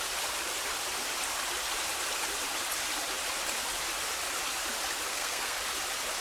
R. Principal, Portugal - Agroal fluvial beach soundscape
Small creek, water running, birds, nature soundscape. Recorded with a pair of DIY primo 172 capsules in a AB stereo configuration into a SD mixpre6.